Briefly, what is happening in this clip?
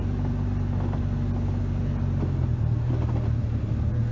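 Vehicle engine running steadily under way, picked up by a hood-mounted camera.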